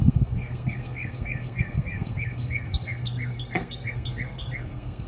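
A bird singing a quick, even run of downslurred whistled notes, about three or four a second, that stops about four and a half seconds in. A single sharp click comes about three and a half seconds in, with a few faint knocks near the start.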